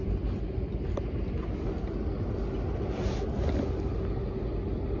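Boat engine droning steadily: a low rumble with a faint constant hum through it.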